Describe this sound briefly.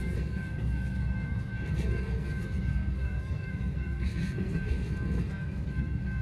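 Freight train of boxcars rolling past a grade crossing: a steady low rumble of wheels on rail.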